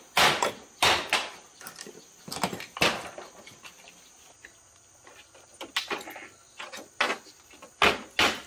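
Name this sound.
hammer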